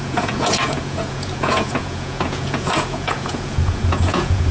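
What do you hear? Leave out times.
Handling sounds of wires and a brushless ESC on a metal tray as heat-shrink tubing is pushed over fresh solder joints.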